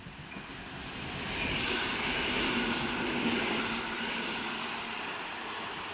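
EP07 electric locomotive hauling a passenger train passing close: the rush of wheels on rail builds from about half a second in, peaks with a steady whine on top as the locomotive goes by, then settles into the even rumble of the coaches rolling past.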